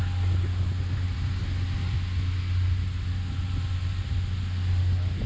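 Fishing boat's engine running steadily under way, a low drone, over the hiss of the wake and spray rushing past the hull.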